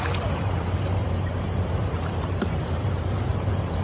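Steady low rumble and rushing of river water and wind, with one short sharp click about two and a half seconds in.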